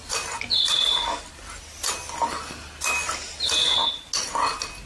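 Spoon clinking and scraping against a ceramic bowl while stirring, an irregular clicking about once a second with a few short, high ringing notes.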